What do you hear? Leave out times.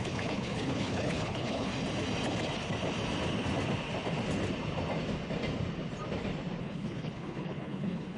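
Passenger trains passing at close range: a steady rumble of wheels on rail with clickety-clack over the junction's points.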